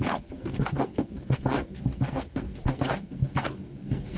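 A plastic dough scraper cutting through a log of soft yeast dough and knocking on the countertop with each cut: a series of irregular soft knocks.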